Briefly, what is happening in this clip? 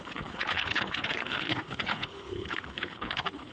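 Motorcycle riding along the road, its engine running low under constant irregular crackling from wind buffeting the microphone.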